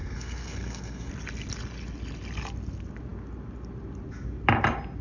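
Apple cider vinegar poured from a mug into a steel pot of hot, sautéed pickle mix, a steady pour lasting about two and a half seconds. Two sharp knocks come close together near the end.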